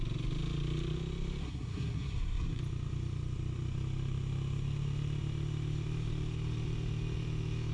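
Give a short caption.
Suzuki Raider 150 (Satria FU150) single-cylinder four-stroke engine revving up through the gears.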